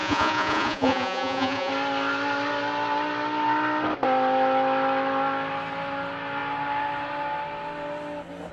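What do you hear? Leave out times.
Lamborghini Huracán Super Trofeo race car's 5.2-litre naturally aspirated V10 under hard driving. The revs climb.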